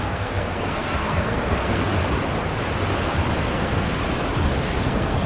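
Ocean surf washing onto a beach: a steady rush of waves over a low rumble.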